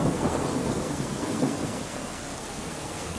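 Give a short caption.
Thunderstorm.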